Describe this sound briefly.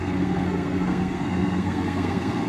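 Kubota DC-70 combine harvester running steadily under load, its diesel engine and machinery making a continuous drone with a low hum.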